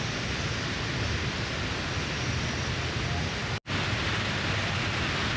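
Steady, even rushing noise of the outdoor surroundings, with no distinct events; it cuts out for an instant about three and a half seconds in and comes back slightly louder.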